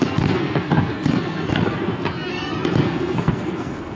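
Aerial firework shells bursting overhead: a rapid run of sharp bangs and crackling pops, with a rising whistle about two and a half seconds in. A crowd murmurs underneath.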